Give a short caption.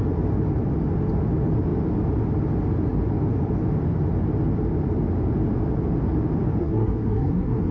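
Steady cabin noise of an Airbus A220-300 in flight: a constant low rush of airflow and its Pratt & Whitney PW1500G geared turbofan engines, heard from inside the cabin, holding an even level throughout.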